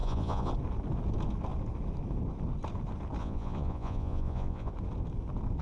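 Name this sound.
mountain bike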